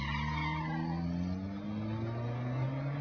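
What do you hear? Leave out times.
A car pulling away hard after a brief silent gap.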